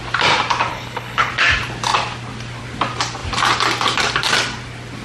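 Irregular clusters of light taps and clicks as cocoa powder is tapped and shaken out of a plastic container into a measuring cup.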